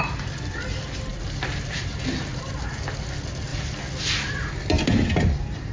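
Chicken simmering in sauce in a stainless steel skillet with a soft sizzle, then a Viking glass lid clatters down onto the pan about four and a half seconds in, the loudest sound, with a brief metallic ring.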